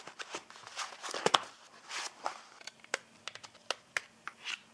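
Hands unpacking a drone accessory from its box: rustling packaging, with a scatter of light clicks and knocks as plastic parts are handled and set on the desk mat.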